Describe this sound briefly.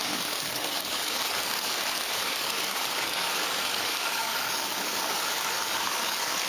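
Lionel model steam locomotive's whistle sounding a two-note chord in two long blasts.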